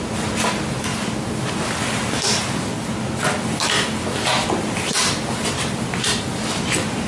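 Spanish playing cards being dealt face up onto a wooden table: a string of sharp card snaps and taps, about nine of them, the loudest a little past the middle.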